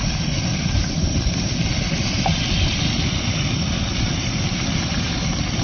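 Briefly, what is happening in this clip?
Pork belly slices sizzling steadily in a frying pan over a gas burner, with a few light clicks from metal tongs turning the meat.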